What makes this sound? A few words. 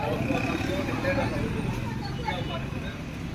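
vehicle horn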